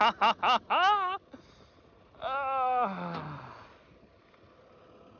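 Shouted voices: a quick burst of excited calls, then one long call that slides down in pitch, fading to a faint background.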